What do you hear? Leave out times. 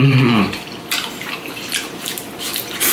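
Someone eating.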